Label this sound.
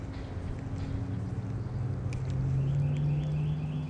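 wind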